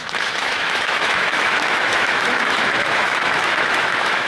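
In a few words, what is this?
applause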